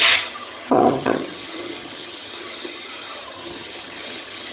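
Board duster rubbing marker writing off a whiteboard: a faint scrubbing. A short swish at the start and a sharp louder sound about a second in.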